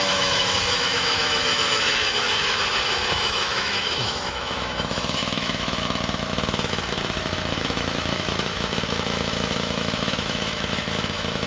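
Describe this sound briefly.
The 100 cc engine and rotors of a homemade coaxial radio-controlled helicopter running in a hover.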